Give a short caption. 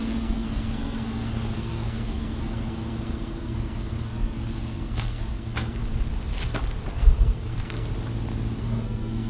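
A motor vehicle engine idling steadily at one even pitch.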